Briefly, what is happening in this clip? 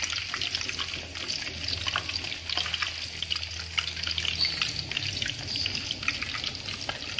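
Avocado halves deep-frying in hot oil in an aluminium wok.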